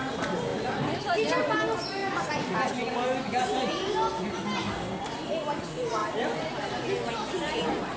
Calabuso North, Tagaytay, Cavite, Filippinerna - Tagaytay People´s Park in the Sky #2
Tourists, swallows and market vendors at the unfinished mansion (palace in the Sky) from the Marcos period in the eighties, now a tourist attraction with widespread views from the top of the inactive stratovulcano Mount Sungay (or Mount Gonzales). Recorded in the stairway between 1st floor and ground floor. WLD 2016
Cavite, Philippines, 17 July 2016, 10:50